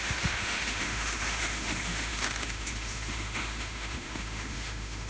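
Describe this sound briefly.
A troop of long-tailed macaques scrambling and feeding over dry leaf litter: a steady rustling and crackling of leaves.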